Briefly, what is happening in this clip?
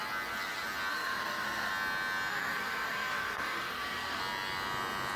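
Electric hair clippers buzzing steadily as they cut hair on the back and sides of a head down to zero.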